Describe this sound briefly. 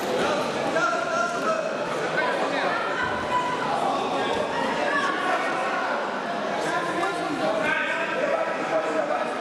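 Echoing hubbub of overlapping voices in a large sports hall: people calling out and talking around a wrestling bout, with no single voice clear.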